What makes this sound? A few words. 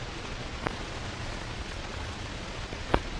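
film noise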